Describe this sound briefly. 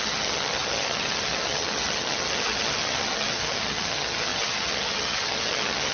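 Heavy rain pouring down in a steady, even hiss.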